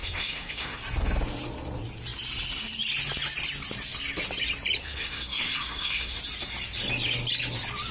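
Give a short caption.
A flock of caged budgerigars chirping and chattering, many short high calls overlapping continuously. A few low thumps come in among them.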